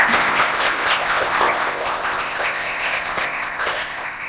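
Audience applauding, many hands clapping, the applause slowly thinning out and then cutting off sharply at the very end.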